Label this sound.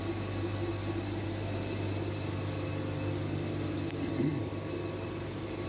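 lathe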